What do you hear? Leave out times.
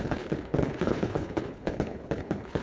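Aerial fireworks going off in a continuous barrage.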